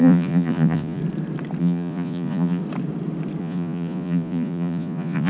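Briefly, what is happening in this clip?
Fish frying in oil in a pan over an open wood fire, sizzling with a few sharp clicks.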